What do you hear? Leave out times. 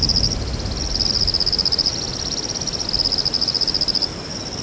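Wildlife calls in open country.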